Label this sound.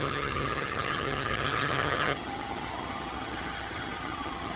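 siren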